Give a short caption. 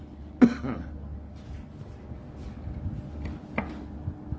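A person coughing a few short times.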